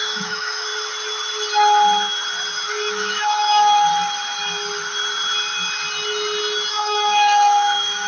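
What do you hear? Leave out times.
Wood router serving as the spindle of a homemade CNC machine, running with a steady high whine as its bit carves grooves into an MDF panel.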